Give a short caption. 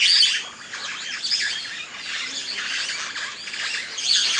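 Small birds chirping in short spells, one after another.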